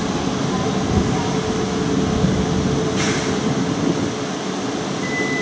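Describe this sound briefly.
Shinkansen train standing at a station platform, its onboard equipment and air conditioning giving a steady hum with several held tones.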